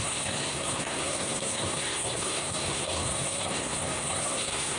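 Sweet tikkis deep-frying in hot oil: a faint, steady sizzle of small bubbles crackling around the dough.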